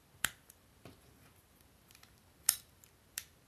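Lego pieces being pressed together by hand: a handful of sharp, separate plastic clicks, the loudest about two and a half seconds in.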